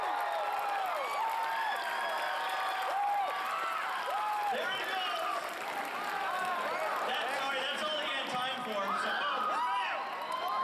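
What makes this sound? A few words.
crowd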